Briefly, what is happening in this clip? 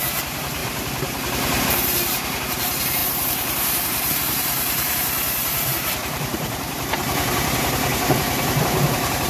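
Homemade band sawmill running steadily, its blade ripping lengthwise through a teak slab, with a continuous machine drone and small swells in the cutting noise.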